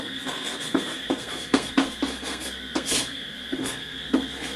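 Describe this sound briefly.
Chalk writing on a blackboard: a run of irregular short taps and scratches as a line of words is written. Under it runs a faint steady hum.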